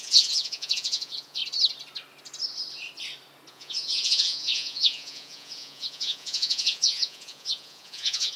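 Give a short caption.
Eurasian tree sparrows chirping: quick runs of short, high chirps that come in clusters.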